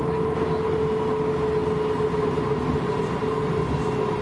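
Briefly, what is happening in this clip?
Streetcar running along its track, heard from inside the car: a steady rolling rumble with whining tones over it, one of which slowly falls in pitch.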